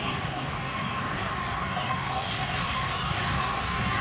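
Steady low rumble of distant road traffic, with a faint steady whine above it.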